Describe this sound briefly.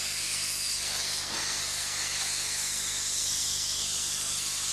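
LMS Jubilee class 4-6-0 steam locomotive Kolhapur, in 'Silver Jubilee' livery, letting off steam.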